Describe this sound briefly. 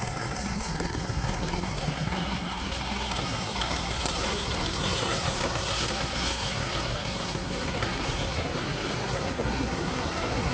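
BR Class 31 diesel locomotives hauling passenger coaches.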